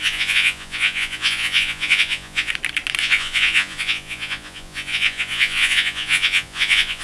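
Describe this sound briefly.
Fast, continuous typing on a gasket-mounted Ginkgo65 mechanical keyboard with stock, broken-in Novelkey Cream linear switches, a polycarbonate plate, plate and case foam, and GMK ABS keycaps: a dense stream of keystrokes broken by a few brief pauses.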